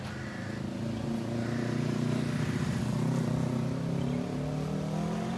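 Street traffic passing close by, with one vehicle's engine accelerating, its pitch rising as it goes and loudest about halfway through.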